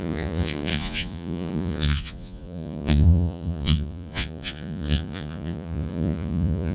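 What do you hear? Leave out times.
Low rumbling wind noise buffeting the microphone, with the sea in the background, broken by a string of sharp clicks and crackles.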